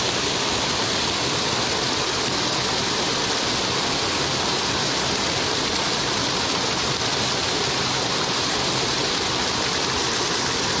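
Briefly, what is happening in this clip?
Creek water pouring over a small concrete spillway, a steady loud rush of falling, splashing water.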